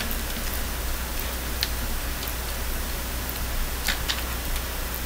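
A few sparse, faint clicks of computer keyboard and mouse, the clearest a quick pair about four seconds in, over a steady low hum and hiss.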